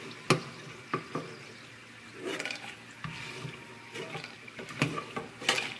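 Metal slotted spoon scraping and clicking against a nonstick frying pan as fried biscuit pieces are scooped out of the oil, with several sharp, irregular clicks.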